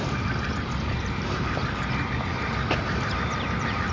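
Steady low rumble of work trucks' engines and passing traffic, with a faint steady whine over it and a single sharp click about three seconds in.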